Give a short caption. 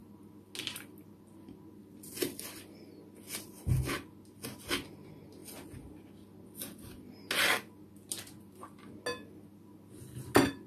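A kitchen knife slicing green onions on a plastic cutting board.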